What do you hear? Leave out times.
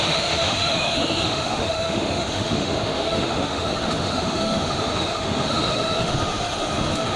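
A 1/10 scale RC rock crawler's electric motor and geartrain whine steadily under load as its tyres spin on loose dirt.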